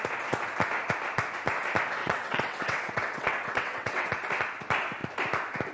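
Applause from a small group, with one person's hand claps close to a microphone standing out as sharp, regular claps. It dies away at the very end.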